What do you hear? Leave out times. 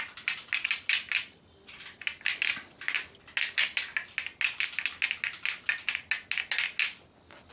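Hands massaging a bare forearm and hand.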